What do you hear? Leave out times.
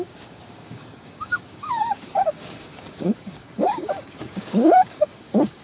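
Young puppies whimpering.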